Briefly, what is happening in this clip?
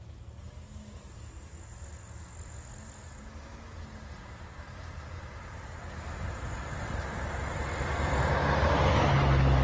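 Road traffic: four vehicles drive past one after another, each swelling up and fading away, with a low rumble between them.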